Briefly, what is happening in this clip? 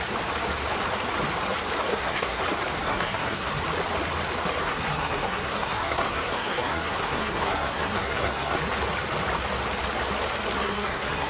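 Shallow rocky creek running over a small riffle of stones: a steady trickling, splashing rush of water.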